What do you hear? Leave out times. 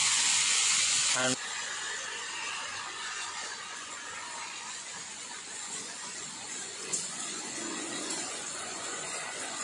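Steady heavy rain falling on a tiled veranda, trees and a wet road: an even hiss that continues throughout.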